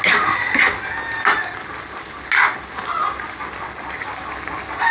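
A cooking spoon knocking and scraping against a metal pan while stirring a thick coconut-milk mixture. There are four sharp knocks in the first two and a half seconds, then a quieter stretch, then one more knock near the end.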